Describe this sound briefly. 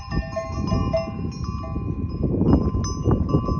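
Cowbells on grazing cows clanking irregularly, several bells with overlapping ringing tones.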